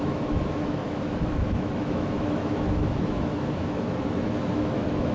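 Steady machinery hum: a constant drone over an even rushing noise, with no change in pitch or level.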